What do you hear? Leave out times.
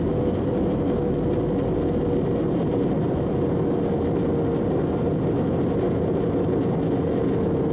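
Airbus A321 cabin noise on approach.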